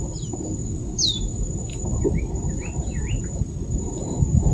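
Insects droning on one steady high note, with a bird giving a single falling whistle about a second in and a few short chirps from other birds in the middle, over a low rumbling background noise.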